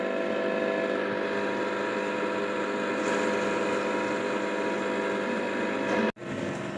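A steady mechanical hum made of several held tones, which cuts off abruptly about six seconds in.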